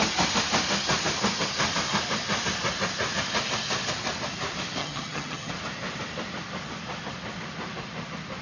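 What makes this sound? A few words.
steam locomotive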